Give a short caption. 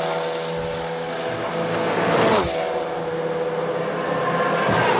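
GT and touring race cars passing one after another at full throttle, about seven in all, each engine note dropping sharply in pitch as the car goes by.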